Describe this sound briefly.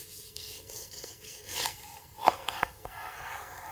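Kitchen knife cutting through a whole orange in a series of short strokes.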